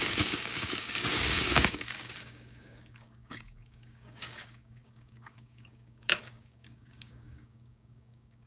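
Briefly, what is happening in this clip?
Bubble wrap and a cardboard box being opened and unwrapped.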